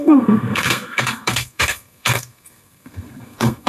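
Computer keyboard being typed on: irregular key strikes for the first couple of seconds, a short pause, then two more strikes near the end. A brief murmured voice sounds under the first second of typing.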